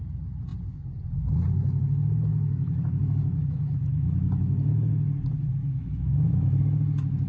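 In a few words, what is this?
car engine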